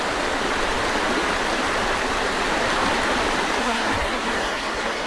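Stream water rushing steadily over rocks.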